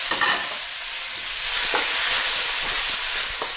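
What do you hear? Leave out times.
Blanched pork ribs frying with ginger and garlic in hot oil in a wok on high heat, making a steady sizzle. A wooden spatula scrapes and knocks against the wok a few times as the ribs are stirred.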